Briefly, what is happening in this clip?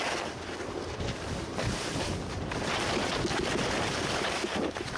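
Skis hissing and scraping over snow at speed, mixed with wind rushing over a helmet-mounted camera microphone; the rush swells and eases in turn.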